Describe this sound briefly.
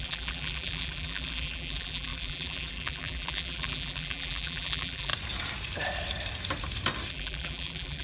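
Food sizzling steadily in a frying pan, with a few sharp clinks of a utensil.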